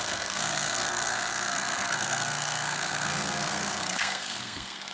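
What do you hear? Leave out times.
Electric fillet knife running steadily, its motor buzzing as the serrated blades cut through a perch.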